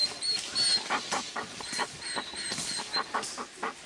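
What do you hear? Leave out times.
Two small dogs play-wrestling on dry fallen leaves: repeated rustling and scuffling in the leaf litter, with a few short dog noises.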